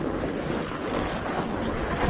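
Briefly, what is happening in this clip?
Wind rushing and buffeting over the microphone of a camera carried down a groomed ski run, with the hiss and scrape of edges sliding over the packed corduroy snow as a steady noisy rush.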